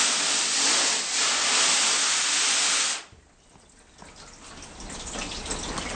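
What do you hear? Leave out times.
Garden-hose spray hitting a silkscreen in a steel washout booth, washing the unexposed photo emulsion out of the design.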